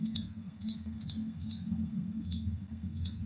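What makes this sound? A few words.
mouse clicks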